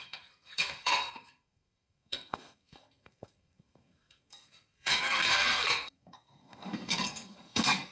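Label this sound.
dishes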